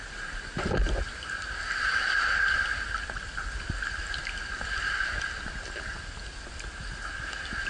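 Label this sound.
underwater water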